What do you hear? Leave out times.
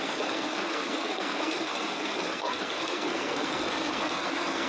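Shallow stream running over rocks, a steady trickling water sound, with hands splashing in the water as produce is washed. A few brief sharp clicks stand out.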